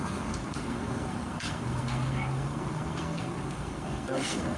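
Scattered light clicks and taps of a metal spatula on a flat-top griddle and a ceramic plate while food is plated, with one louder knock near the end.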